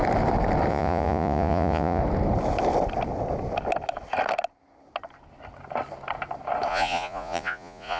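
Wind rushing over the camera's microphone during a parachute canopy descent, ending abruptly about four and a half seconds in as the skydiver touches down. After that come scattered light rustles and clicks of canopy lines and fabric being handled.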